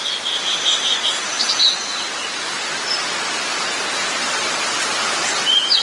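A rattlesnake rattling its tail in a steady, dry buzz, with short bird chirps near the start and again near the end.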